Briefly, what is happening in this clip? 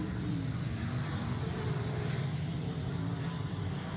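Several winged dirt-track sprint car engines running hard together as the field races around the track, a loud steady drone with no let-up.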